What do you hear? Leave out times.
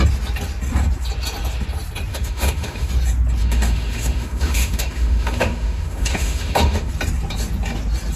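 Small metal clicks, clinks and scraping as a thermocouple's spring clip is worked into place on a patio heater's sheet-metal burner head, with a few sharper clicks scattered through.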